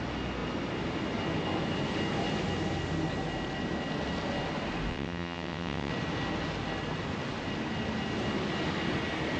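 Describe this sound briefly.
A rail vehicle, such as a tram or train, running on its rails with a steady high whine over the rumble.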